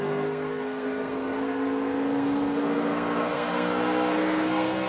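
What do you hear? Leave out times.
NASCAR Camping World Truck Series race truck's V8 engine heard onboard at racing speed.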